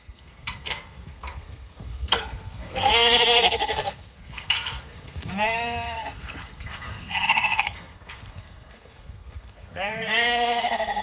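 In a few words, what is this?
sheep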